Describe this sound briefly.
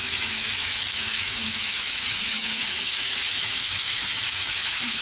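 Beef sizzling steadily on a hot salt block over a charcoal grill, a dense, even crackling hiss of fat and juices frying.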